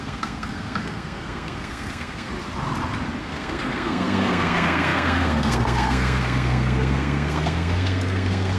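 A motor vehicle passing on the road: its engine grows louder about three and a half seconds in, is loudest around the middle and then eases off, the engine note dipping and rising again. A few sharp clicks are heard over it.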